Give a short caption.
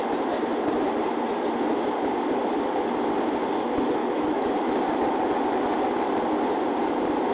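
Steady running noise of a JR 205 series electric train, heard from inside the carriage as it travels along at speed.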